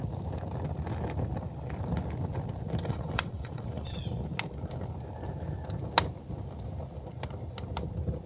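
A plastic alarm clock burning in an open fire: scattered crackles and pops over a low, steady rush, with one sharper pop about two-thirds of the way through.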